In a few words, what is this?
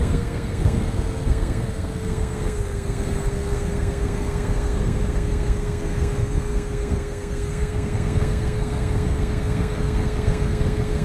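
model aircraft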